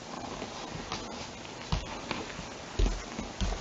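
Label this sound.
footsteps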